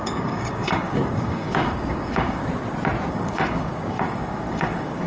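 Kitchen knife chopping stalks of umbut lalis (palm heart) on a plastic cutting board: about nine sharp knocks of the blade on the board, evenly spaced a little over half a second apart.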